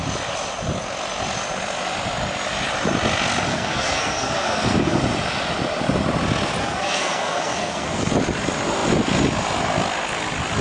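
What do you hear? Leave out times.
A floatplane's engine and propeller running as it taxis on the water, with a thin high whine that drifts up and down in pitch. Irregular low buffeting comes and goes over it.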